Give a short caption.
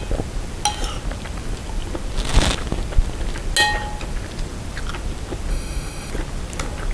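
A person eating noodle soup: chewing, with a metal spoon and fork clinking against a ceramic bowl about half a dozen times, each clink ringing briefly.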